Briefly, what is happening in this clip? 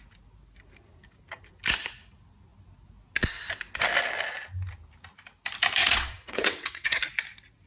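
Die-cast toy cars clicking and clattering as they are handled and set down, in irregular sharp clicks and short rattles with silent gaps between.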